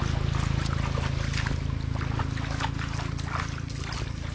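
Water splashing and sloshing as a bamboo-framed push net is shoved through shallow floodwater, with many small irregular splashes and drips. A steady low hum runs underneath.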